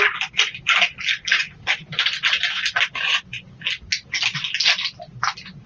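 Rustling and rubbing of a makeup wipe in quick, irregular strokes as lip tint is wiped off the lips.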